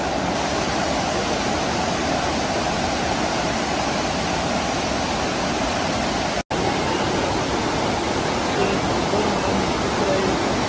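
Waterfall cascades rushing steadily: a loud, even roar of water that breaks off for an instant about six seconds in.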